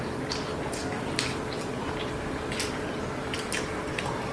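Two people eating misal pav by hand: quiet chewing with scattered short, wet clicks and smacks, about nine over a few seconds.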